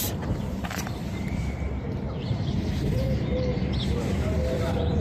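A dove cooing in a short series of even, low notes in the second half. A brief rustling burst at the very start is the loudest sound, and a click follows about a second in.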